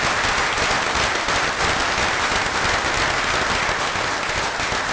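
Audience applauding, many hands clapping at once, gradually easing off toward the end.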